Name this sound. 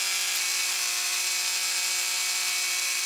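tractor engine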